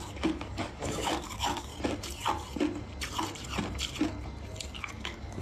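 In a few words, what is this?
ice chewing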